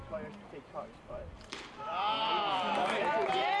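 A single sharp pop of a pitched baseball into the catcher's mitt about one and a half seconds in, followed by voices calling out from the field and stands.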